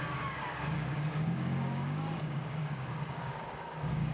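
Off-road 4x4's engine running under load and revving, its pitch rising and falling, easing off briefly and picking up again near the end.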